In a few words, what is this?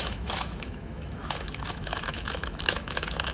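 snack wrapper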